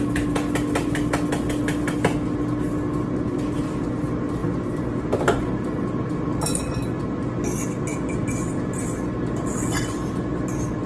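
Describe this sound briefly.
Air fryer running steadily with a fan whir and a steady hum while it preheats.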